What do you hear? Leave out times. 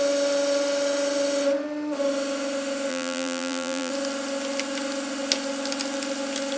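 Hydraulic press running under load with a steady hum.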